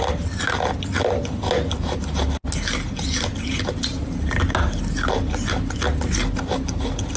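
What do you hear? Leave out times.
A person biting into and chewing wet chalk.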